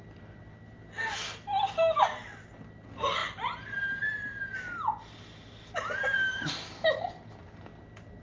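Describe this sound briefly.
A young woman's high-pitched squeals, whimpers and laughing from the pain as an earring is pushed through her newly pierced ear lobe.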